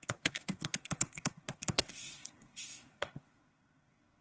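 Typing on a computer keyboard, a quick run of keystrokes for about two seconds as a password is entered. Then come two short hissy noises and a single click.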